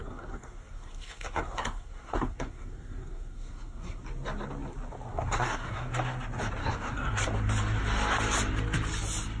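Paper rustling and light knocks as the cover and pages of a spiral-bound album are turned by hand, busier in the second half.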